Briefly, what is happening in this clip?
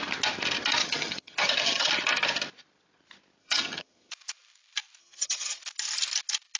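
Manual hand-cranked die-cutting machine in use.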